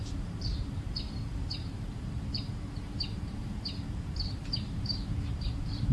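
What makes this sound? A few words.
bird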